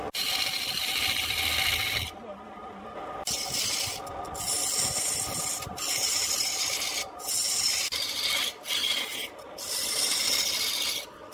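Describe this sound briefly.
Woodturning gouge cutting a spinning wooden cylinder on an electric lathe: a continuous rasping hiss of shavings peeling off, broken many times by brief gaps where the tool lifts away. Under it runs the steady hum of the lathe's motor.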